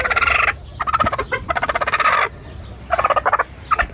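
Broody hen growling in several short, fast-pulsing bursts as a hand comes near: the threat growl of a broody hen defending her nest.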